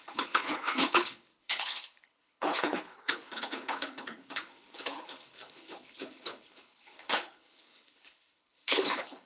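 Irregular metallic clinks and rattles as a Torx T15 screwdriver works screws out of a steel desktop PC case and the screws and parts are handled. There is a sharp click about 7 seconds in, a short lull, then more clatter near the end.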